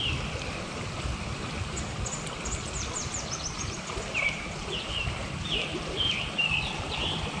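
Songbirds chirping in short repeated phrases, with a quicker run of high notes about two to three seconds in, over a faint uneven low rumble.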